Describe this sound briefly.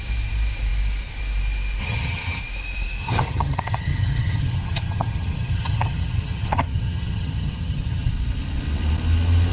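Piper PA-44 Seminole's twin piston engines and propellers heard inside the cockpit, a steady low drone at reduced power on final approach.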